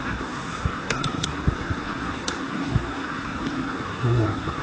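A few faint clinks of a spoon against a bowl over a steady background hiss, with a short low hum a little after four seconds in.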